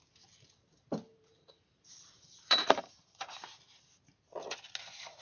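Paper handling on a craft mat: a light knock about a second in, then a short, sharp tear about three seconds in as the excess edge of a comic-book page is ripped off along a steel ruler, followed by soft rustling as the page is pressed flat.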